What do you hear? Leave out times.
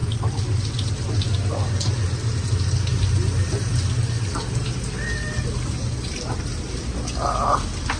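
Rain falling and floodwater running over the street, a steady rush of water with scattered drips and patters.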